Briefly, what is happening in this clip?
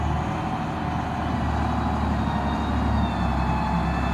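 Volvo BM 4500 wheel loader's diesel engine working hard under load as it digs into and lifts overburden, its speed rising and falling, with a high whine that glides up and down.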